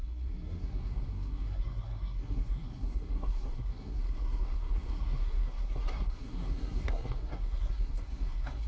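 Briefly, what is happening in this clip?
Jeep engine running low and steady under load as it crawls up a rocky trail, with a deep rumble and scattered sharp knocks and clunks from the tyres and underbody meeting rock.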